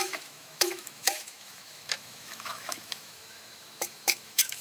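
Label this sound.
knocks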